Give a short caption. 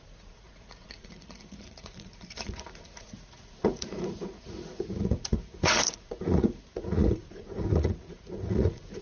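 A knife cuts into dry, crumbly bar soap, giving irregular crunching and scraping with sharp snaps as chunks break away.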